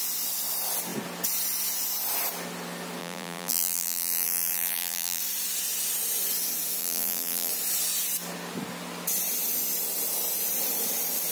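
Gravity-feed airbrush spraying paint, its air hissing in four bursts as the trigger is pressed and released. The two later bursts are the longest, about four to five seconds each.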